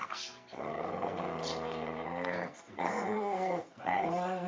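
Dog play-growling while wrestling: one long growl of about two seconds, then two shorter growls that waver in pitch.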